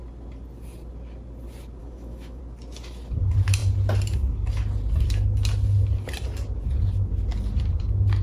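Sharp little clicks and hair rustling as a curling iron is clamped and slid along strands of hair. A low hum comes on suddenly about three seconds in.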